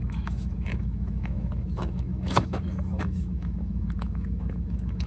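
A crowbar prying at a dry-rotted tire's bead on an alloy rim, with scattered scrapes and clicks and one sharp knock about two seconds in, over a steady low hum.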